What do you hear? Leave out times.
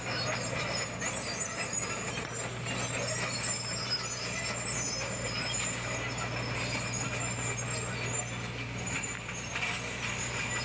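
Sumitomo SH210 hydraulic excavator running steadily at working revs while it moves a bucket load of bamboo, a constant engine drone with scattered high squeaks and creaks over it.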